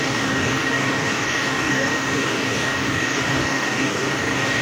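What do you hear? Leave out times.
SDMO generator set running steadily at rated speed, with a constant engine hum and a steady high whine over it.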